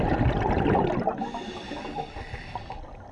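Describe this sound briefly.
A scuba diver breathes through a regulator underwater.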